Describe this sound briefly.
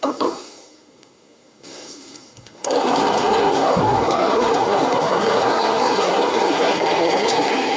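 A few light knocks.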